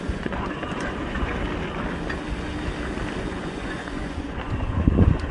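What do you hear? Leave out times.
Mountain bike riding fast downhill on a dirt trail: wind rushing over the action camera's microphone, with tyres rolling over rough ground and the bike knocking and rattling over bumps.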